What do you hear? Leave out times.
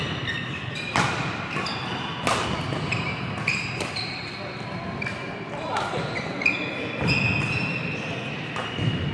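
Badminton doubles rally: rackets hitting the shuttlecock again and again, with sharp cracks from the hardest shots, and shoes squeaking on the court floor, echoing in a large sports hall.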